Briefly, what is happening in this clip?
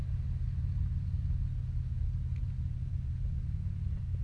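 Steady low rumble, with a few brief sharp clicks scattered through it.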